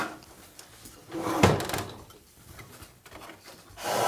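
A Makita table saw being turned over onto its top on a wooden workbench: a scrape as it slides, a knock about one and a half seconds in, then a longer scraping slide near the end as it settles.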